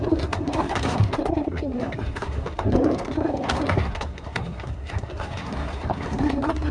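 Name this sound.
pigeon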